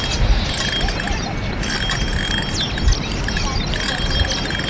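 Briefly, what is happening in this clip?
Steady outdoor background noise with faint bird chirps scattered through it.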